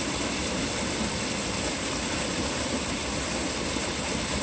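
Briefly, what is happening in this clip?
Water gushing from a pipe outlet into a concrete irrigation channel: a loud, steady rushing and churning.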